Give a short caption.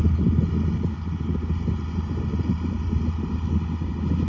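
John Deere 4955 tractor's six-cylinder diesel working under load while pulling a seed drill.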